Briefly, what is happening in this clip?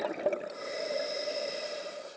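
Scuba diver breathing through a regulator.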